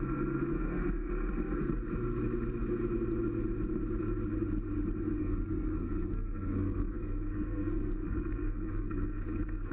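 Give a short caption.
Motorcycle engine running steadily at road speed, heard from a camera mounted on the bike.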